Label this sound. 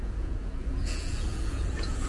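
bus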